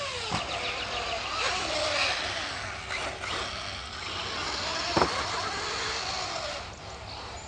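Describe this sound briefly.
Team Associated B5M 1/10 electric 2WD buggy running laps on a dirt track. Its brushless motor whines up and down in pitch as it accelerates and brakes, and its tyres hiss and scrabble on the dirt. The sound swells and fades as the car passes.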